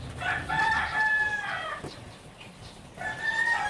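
Rooster crowing twice: a long crow that holds its pitch and drops at the end, starting about half a second in, and a second crow starting near the end.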